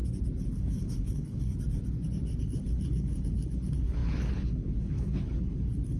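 Red colored pencil lightly outlining on drawing paper: a faint, soft scratching, with one louder stroke about four seconds in.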